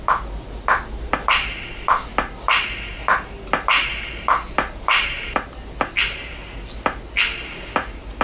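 Sparse programmed drum beat from a software drum kit in Logic Pro X: short clicky hits at an even pace of a little under two a second, with a finger-snap sample on every other hit.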